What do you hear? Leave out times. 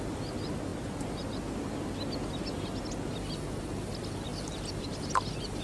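Outdoor ambience of small birds chirping over a steady low background noise.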